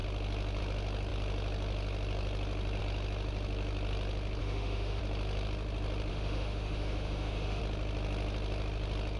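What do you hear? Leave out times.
John Deere 6230 tractor's four-cylinder diesel engine running steadily at low speed as the tractor drives slowly, heard from outside the cab.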